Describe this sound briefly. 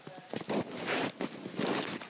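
Handling noise close to the microphone.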